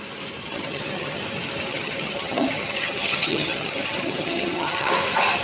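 Ash gourd slices and onions sizzling in oil in a frying pan, stirred with a wooden spatula.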